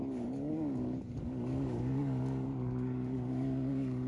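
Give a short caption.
Class 11 VW Beetle desert race car's air-cooled flat-four engine revving as the car passes, its pitch rising and falling again and again with the throttle.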